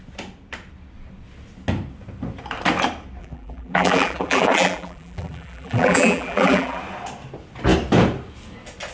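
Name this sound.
handling noise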